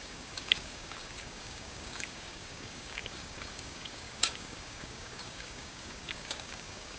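Small wood campfire crackling, with scattered sharp pops, two of them louder, about half a second in and again about four seconds in, over a low steady background hiss.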